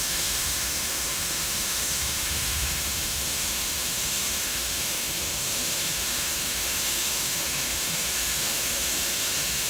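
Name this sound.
steam locomotive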